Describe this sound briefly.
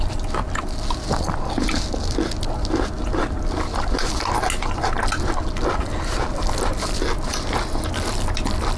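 Eating by hand: chewing, biting and wet mouth sounds from two people, with irregular clicks and smacks as fingers mix rice and mutton curry on the plates.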